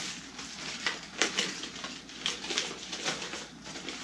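Plastic packaging and the fabric of a fishing waist pack being handled: irregular soft crinkles and rustles, with a few sharper crackles.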